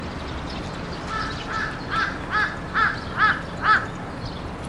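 A bird calling: about seven short calls in a row, roughly two a second, growing louder and stopping about four seconds in, over faint outdoor background noise.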